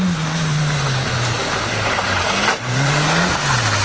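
Mitsubishi Lancer rally car's engine at high revs as it passes close by. The engine note rises and falls twice as the driver accelerates and lifts off.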